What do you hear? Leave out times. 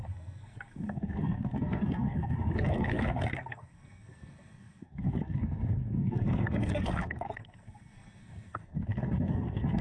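A scuba diver breathing through a regulator underwater.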